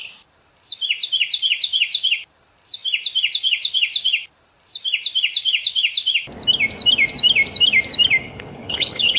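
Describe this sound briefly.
Carolina wren singing.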